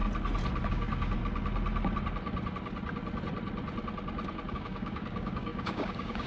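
A small fishing boat's engine idling steadily, with a fast, even pulsing beat. There is a short knock about one and a half seconds in, and a splash about five and a half seconds in as something is thrown overboard.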